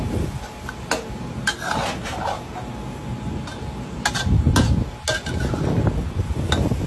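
Long metal spatula scraping and clanking against a steel wok while stir-frying chunks of textured soy protein, with a few sharp clanks among the scraping, over a steady low background rumble.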